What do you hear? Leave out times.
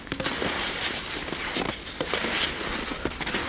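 Skis crunching and squeaking over dry, frozen snow in uneven strides.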